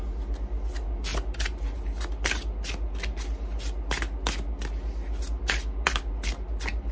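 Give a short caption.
A deck of tarot cards being shuffled by hand.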